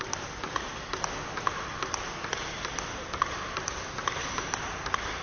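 Table tennis rally: the ball clicking off rubber paddles and the table in a quick, regular run of sharp pocks, about three to four a second, often in close pairs of bounce and hit, over a steady background hiss.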